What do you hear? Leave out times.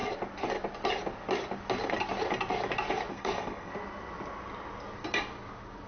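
A steel spoon stirring milk into thick porridge in an aluminium pot, scraping and clinking against the pot's sides in quick strokes.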